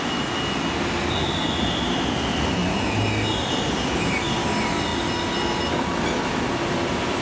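Alstom Citadis tram pulling in and slowing to a stop: a steady rolling rumble on the rails with a high whine that falls in pitch as it slows, then a steady high hum near the end.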